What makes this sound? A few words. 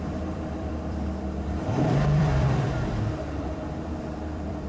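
car engine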